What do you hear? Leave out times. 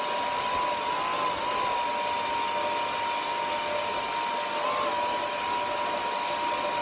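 Bissell CrossWave wet-dry floor cleaner running over a rug: a steady high motor whine that dips briefly in pitch now and then.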